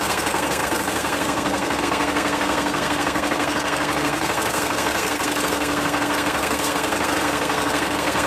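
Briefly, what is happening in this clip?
Powered pole-peeling machine running as it strips the bark from a coppiced chestnut pole, a loud steady rapid chatter over a motor hum.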